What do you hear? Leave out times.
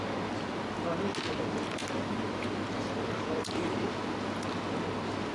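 A handful of short, sharp little clicks.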